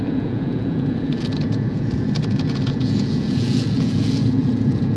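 Steady engine and tyre rumble of a car driving along a road, heard from inside the cabin, with a few light clicks between one and two and a half seconds in.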